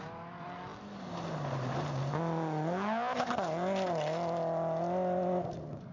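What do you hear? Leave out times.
Rally cars driven hard one after another on loose gravel, among them a Subaru Impreza. The engines rev up and fall back again and again through gear changes, with gravel noise from the tyres.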